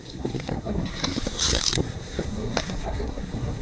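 Wind buffeting an action camera's microphone over choppy water beside a kayak, a dense low rumble broken by irregular knocks and a short burst of hiss near the middle.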